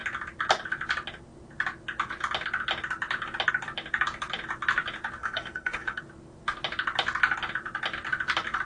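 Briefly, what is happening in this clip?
Fast typing on a Gamakay LK67 mechanical keyboard, a plastic-cased board with an aluminum plate, fitted with factory-lubed Gateron Silver two-stage linear switches: a dense stream of keystroke clacks.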